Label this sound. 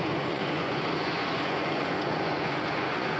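engine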